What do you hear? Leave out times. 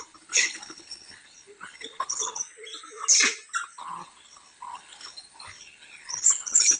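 Gray langurs scuffling in dry leaf litter.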